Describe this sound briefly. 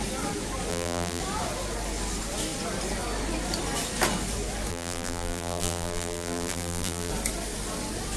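Sliced steak sizzling on a heated serving plate as hot beef stock is poured over it from a saucepan.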